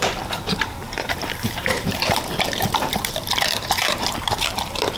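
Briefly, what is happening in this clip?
Dogs chewing and crunching frozen raw chicken and mackerel, in irregular crisp crunches.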